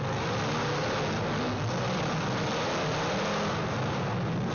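Engines of several demolition-derby SUVs and small trucks running and revving together, loud and continuous, with the pitch wavering up and down.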